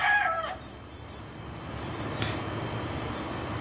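The end of a rooster's crow, a drawn-out pitched call falling slightly and cutting off within the first second. After it there is only a low steady background rumble.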